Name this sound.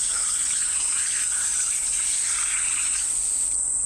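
insects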